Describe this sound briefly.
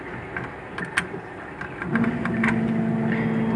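Scattered light clicks and taps of hands and a tool working at a 3D printer's build plate, prying at a stuck printed part.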